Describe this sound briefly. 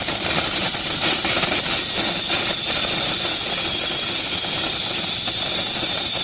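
Motorcycle engine running at road speed with steady wind and road noise, heard from a camera mounted on the bike; the loudness swells and eases a little now and then.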